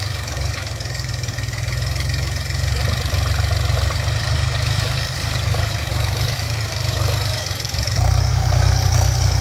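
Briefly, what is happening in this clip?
Iseki 35 tractor's diesel engine running steadily under load while pulling a six-disc plough through dry field soil.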